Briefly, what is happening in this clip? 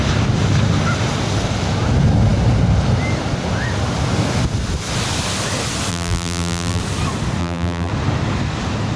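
Storm waves crashing and surging over a rocky shore in a gale, with strong wind buffeting the microphone.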